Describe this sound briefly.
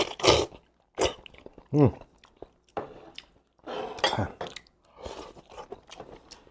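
Close-miked eating sounds: a man sucking and chewing a mouthful of braised chicken head with rice.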